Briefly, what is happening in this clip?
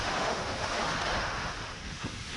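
Wind rumbling on the microphone of a skier's camera while skiing downhill, with the hiss and scrape of skis turning on groomed snow that swells now and then.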